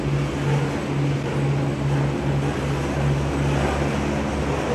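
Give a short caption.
Steady low mechanical hum of large running machinery.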